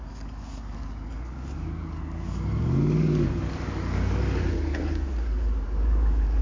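Jeep Wrangler Rubicon 392's V8 engine running at low speed off-road, rising in pitch to a short rev about halfway through, then easing back. The sound cuts out for a moment near the start.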